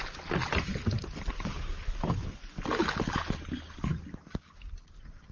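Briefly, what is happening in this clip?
A hooked bass splashing at the surface beside the boat as it is brought in to be landed, in irregular bursts of splashing.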